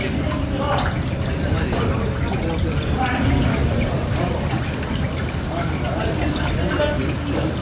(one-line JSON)
{"title": "Sidi Ifni, Port, Fishing Port 2", "date": "2006-09-07 10:02:00", "description": "Africa, Morocco, Sidi Ifni, boat, port", "latitude": "29.36", "longitude": "-10.19", "timezone": "Africa/Casablanca"}